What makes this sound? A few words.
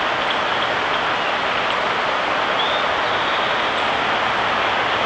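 background hiss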